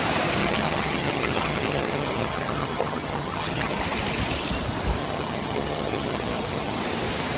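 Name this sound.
wind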